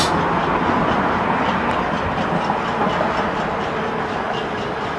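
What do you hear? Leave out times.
Many pots and pans being struck across the surrounding apartment blocks, a dense, steady clatter of metal on metal: a cacerolazo protest.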